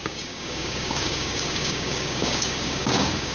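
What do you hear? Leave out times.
Flat-soled leather boots stepping down on and crushing pieces of raw chicken on a concrete floor.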